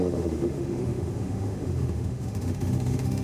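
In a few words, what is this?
car engine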